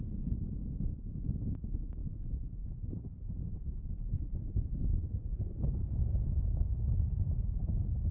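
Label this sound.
wind noise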